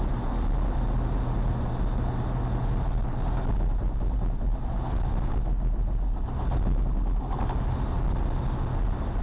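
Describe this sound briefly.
A car driving at a steady speed, with a loud, constant low rumble of road and engine noise.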